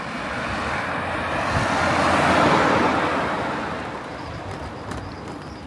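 A motor vehicle passes by: its tyre and engine noise rises, peaks about halfway through, and fades away.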